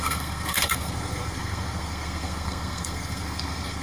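A stainless steel ladle clinks against a steel vessel while serving rasam: a quick double clink just before a second in, then a few faint ticks, over a steady low hum.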